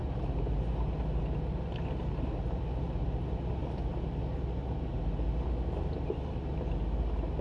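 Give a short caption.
Jeep driving on an off-road trail: a steady, muffled drone of engine and running gear, mostly low in pitch.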